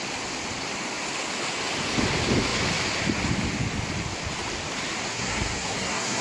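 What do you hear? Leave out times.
Sea waves washing on the shore in a steady hiss.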